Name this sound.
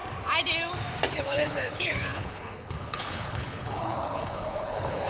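basketball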